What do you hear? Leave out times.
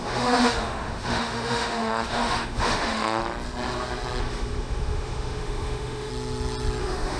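SAB Goblin 380 electric RC helicopter in flight.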